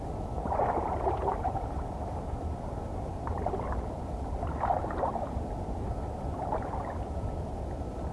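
Water splashing in four short bursts over a steady low rumble, as a hooked halibut is worked in the shallows.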